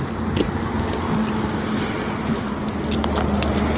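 Car park ambience with a steady low engine hum, and a few light metallic clicks and jingles in the last second.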